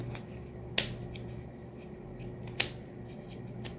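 Scissors snipping off the edges of a painted egg carton cup: two sharp snips about two seconds apart, with fainter blade ticks between.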